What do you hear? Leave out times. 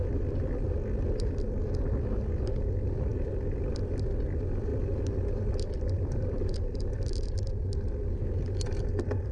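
Steady rumble and road noise of a small vehicle rolling along a concrete path, with scattered light clicks and rattles.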